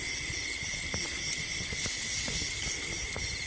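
Night insects chirring in a steady chorus, with a higher trill pulsing about three times a second, and a few faint clicks.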